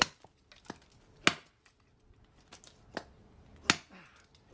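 A heavy knife blade chopping into a hardwood branch laid on a wooden stump. There are about seven sharp blows at uneven spacing, some harder than others.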